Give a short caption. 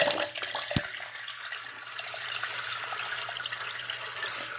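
Toilet flushing with a plastic bag in the bowl: water rushes in three spells, the last and longest a steady rush.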